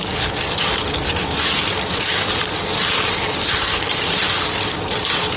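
A hand in a thin plastic glove kneading and squeezing marinated sliced pork in a stainless steel bowl: the glove crinkles and rustles with each squeeze, over and over, about every half second.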